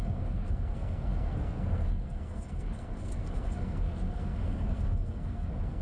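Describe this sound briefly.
Steady road and tyre rumble inside the cabin of a moving Tesla Model X, an electric car with no engine note, with a faint hum over the low rumble.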